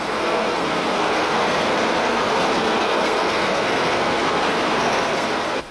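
Steady, fast mechanical clatter of a rotary newspaper printing press running, fading out just before the end.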